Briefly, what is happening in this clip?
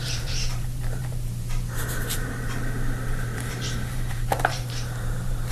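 A paintbrush laying gouache onto sketchbook paper in short, irregular strokes, over a steady low electrical hum.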